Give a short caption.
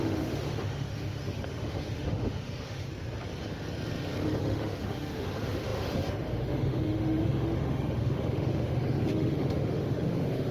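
Motorcycle engine running steadily under way, heard from the rider's seat, with road traffic around it.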